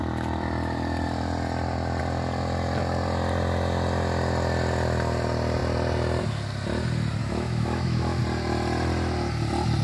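An engine running steadily at low revs; about six seconds in its sound turns uneven and pulsing.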